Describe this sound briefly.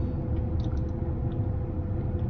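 Someone eating soft frozen custard with a plastic spoon.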